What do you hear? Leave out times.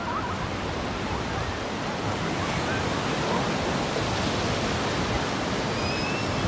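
Small waves breaking and washing up on a sandy beach, a steady rush of surf.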